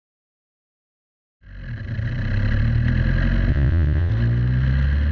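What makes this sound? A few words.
race car engine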